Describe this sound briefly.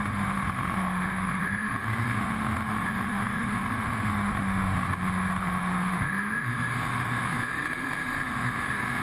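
Ski-Doo snowmobile's two-stroke engine running under way, heard from the sled itself. Its revs rise and fall several times as the throttle is worked.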